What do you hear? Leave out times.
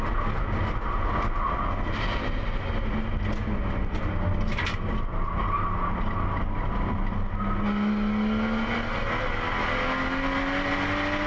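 Nissan Skyline R32's turbocharged RB25DET straight-six, heard from inside the cabin, accelerating hard through the gears. Its pitch climbs, drops sharply at each upshift and climbs again, with lower, steadier stretches between the pulls.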